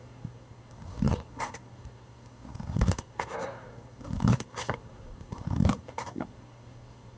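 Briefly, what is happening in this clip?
Kitchen knife slowly cutting a carrot into sticks on a thin plastic cutting mat.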